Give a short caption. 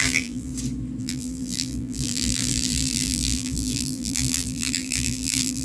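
Scattered small clicks and crinkling from craft supplies being handled by hand.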